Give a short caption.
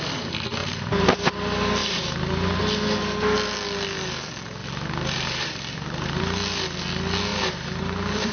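Kohler Command engine of a Bandit stump grinder running under load as its cutter wheel grinds into a tree stump.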